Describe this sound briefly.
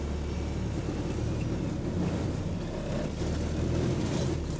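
Bus engine running and road noise heard from inside the cabin, with interior parts rattling to the engine.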